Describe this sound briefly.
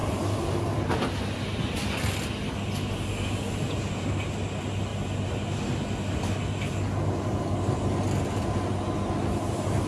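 Continuous din of a running Cornetto cone filling and packing line: a steady low hum under a broad hiss, with scattered sharp clicks and clatter from the robot grippers and conveyors.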